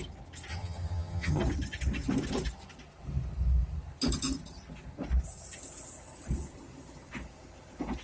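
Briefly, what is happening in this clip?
Caterpillar D6 dozer's diesel engine running while the machine crawls along, heard from inside the cab, with loud irregular clanks and rattles from its steel tracks and body.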